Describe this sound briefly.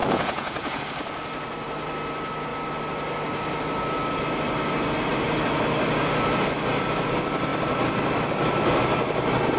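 Bell 47 helicopter's piston engine and main rotor running with a rapid, steady chopping beat and a constant whine.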